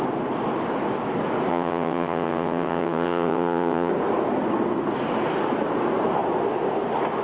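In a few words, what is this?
water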